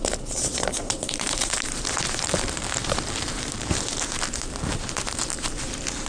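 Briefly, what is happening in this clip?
Blocks of gym chalk (magnesium carbonate) being squeezed and crumbled between the fingers.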